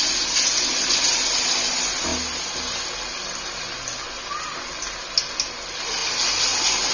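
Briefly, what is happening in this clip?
Masala-coated pork pieces deep-frying in hot oil in a kadai: a steady, hissing sizzle.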